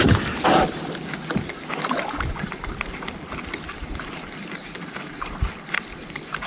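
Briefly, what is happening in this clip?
A LureKiller Flame KS2500 spinning reel is wound in from a small wooden canoe as a walk-the-dog topwater lure is worked back.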